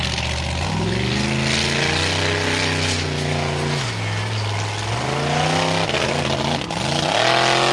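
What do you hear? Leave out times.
Formula offroad buggy engine running hard and revving.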